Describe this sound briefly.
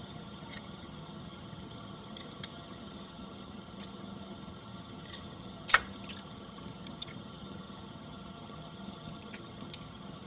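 Two-jaw bearing puller being worked by hand to draw a ball bearing off a brushless fan motor's rotor shaft.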